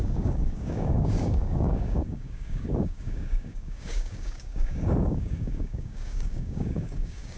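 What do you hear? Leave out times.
Wind buffeting the microphone in a loud, uneven low rumble, with scattered sharp clicks of stones underfoot as someone walks over loose limestone rock.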